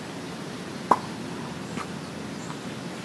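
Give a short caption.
Tennis ball being struck and bouncing during a warm-up rally on a hard court.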